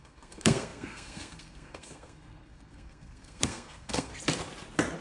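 A small knife slitting along the seam of a polystyrene foam packing box, with faint scratching and the foam knocking and clicking as it is worked apart: one sharp knock about a second in, then several more near the end.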